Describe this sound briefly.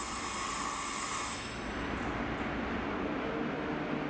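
DB Class 60 diesel freight locomotive approaching.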